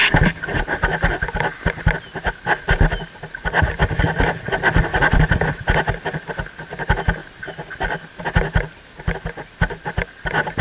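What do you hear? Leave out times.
Helmet-mounted action camera knocking and rubbing against the rider's helmet in irregular clicks and thumps, jostled by the walking horse.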